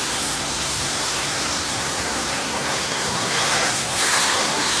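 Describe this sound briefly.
High-pressure car-wash wand spraying onto a car's body: a steady hiss of spray hitting the paint, with a faint steady hum underneath.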